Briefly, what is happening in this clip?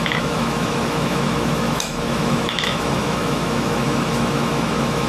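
A hand hammer striking hot steel on an anvil, working a punch into the glowing blank. Sharp metallic strikes come at uneven intervals, a dozen or more, some with a short ring, over a steady hum.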